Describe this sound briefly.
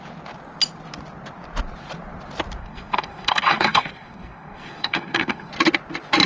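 Folding camp table being unfolded and set up: irregular clicks, clacks and rattles of its legs and slatted top snapping into place.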